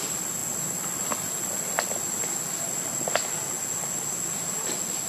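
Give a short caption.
Steady high-pitched insect chorus, with a few faint short clicks scattered through it.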